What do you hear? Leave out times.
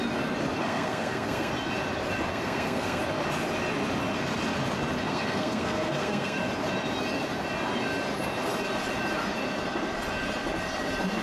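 Cars of an intermodal freight train rolling past at steady speed: a continuous rumble and rattle of steel wheels on the rails, with a thin steady high tone running through it.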